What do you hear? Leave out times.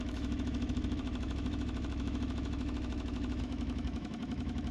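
3.5 hp Mercury outboard motor running steadily at trolling speed with a putt-putt sound.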